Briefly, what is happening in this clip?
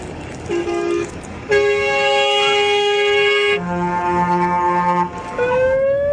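Fire engines sounding off: a couple of short horn toots, a long steady horn blast, three shorter pulsed blasts at a lower pitch.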